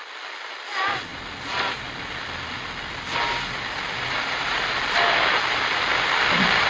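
Television static hiss, swelling gradually louder, with a few brief crackles in it.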